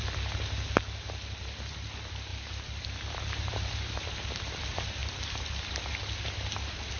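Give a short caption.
Storm runoff water rushing at a plugged culvert: a steady hiss of water over a deep rumble that slowly fades, with a few sharp ticks.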